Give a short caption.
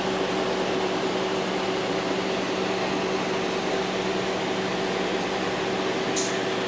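Steady drone inside the passenger car of a KRD MCW 302 diesel-hydraulic railcar running at an even speed: a constant engine hum with running noise and air-conditioning hiss, holding one pitch throughout.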